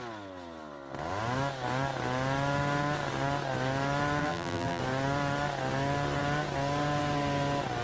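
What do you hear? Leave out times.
Two-stroke chainsaw ripping a Merbau log lengthwise, running at full throttle under load.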